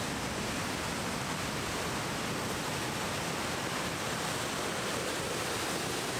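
Heavy ocean surf breaking on rocks, with wind on the microphone: a loud, steady rushing roar.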